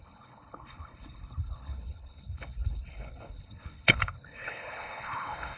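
Crickets trilling steadily, with a few sharp clinks of a spoon on a metal bowl and tray, the loudest about four seconds in, and a short rustling hiss near the end.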